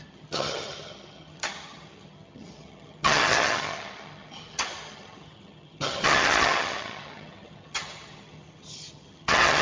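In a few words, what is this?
yoke frame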